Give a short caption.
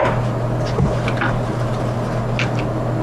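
About half a dozen light clicks and taps of small plastic sauce cups and their lids being handled and pressed shut.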